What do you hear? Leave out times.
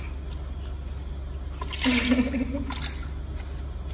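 Water sloshing and lapping with small splashes as a baby monkey swims and paddles in a plastic basin, over a steady low hum.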